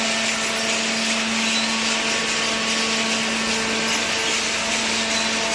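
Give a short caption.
A horizontal cardboard baler and its feed conveyor running: a steady mechanical hum with a constant low drone and no distinct strokes or knocks.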